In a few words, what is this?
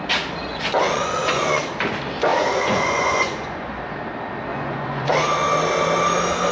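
electric motor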